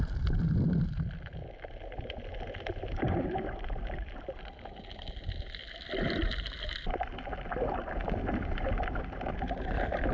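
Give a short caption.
Underwater sound picked up by a submerged camera.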